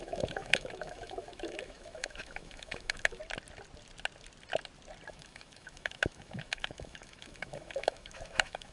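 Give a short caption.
Underwater sound: scattered sharp clicks and crackles over a muffled sloshing of water.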